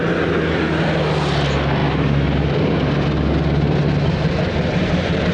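Large truck engine running steadily at a loud idle, with a deep hum and a rough noisy wash over it.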